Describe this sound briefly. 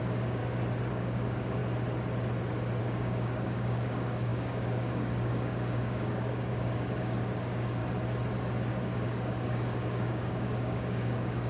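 Rolled ice cream cold-plate machine humming steadily from its compressor, with occasional sharp clicks of metal spatulas tapping on the steel plate.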